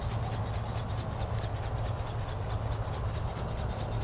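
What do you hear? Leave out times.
Electric motor and gear drive of an RC flapping-wing ornithopter, running with a fast rhythmic pulse as the wings beat.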